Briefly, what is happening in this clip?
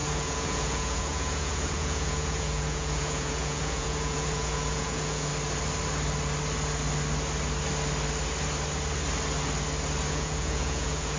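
Motorboat engine running steadily at towing speed, a constant drone with the rush of churning wake water beneath it.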